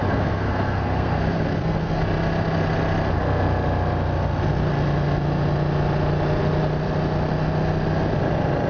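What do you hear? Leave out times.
Ducati 959 Panigale's Superquadro L-twin engine under way on the road.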